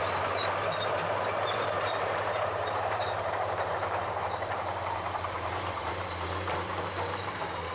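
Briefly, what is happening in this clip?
Komatsu crawler bulldozer's diesel engine running steadily under load as it pushes soil.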